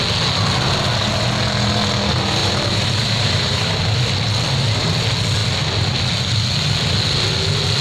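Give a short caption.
Engines of several demolition-derby cars running and revving over one another.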